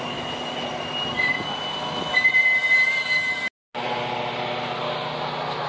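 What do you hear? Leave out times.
Metra stainless-steel bilevel commuter cars rolling past at close range, their wheels rumbling on the rails.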